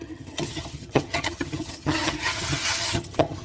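A satin ribbon being slid off a rigid cardboard gift box as the box is handled: a rustling, sliding hiss in the middle, among several sharp taps and clicks of fingers and box.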